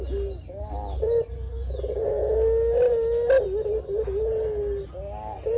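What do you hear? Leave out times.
Collared dove (puter) cooing.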